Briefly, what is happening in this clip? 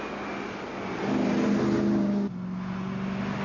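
BMW E92 M3's V8 engine pulling hard under acceleration.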